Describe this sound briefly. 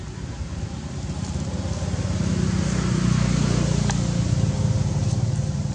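Low rumble of a passing motor vehicle.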